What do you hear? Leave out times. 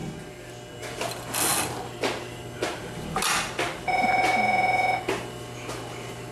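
The motor of an industrial Juki MO-2543N overlock hums steadily while cloth is handled, with a few short rustles.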